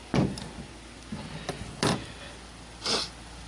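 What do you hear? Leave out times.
Paintbrush dabbing resin into fiberglass mat on a van's thin steel roof.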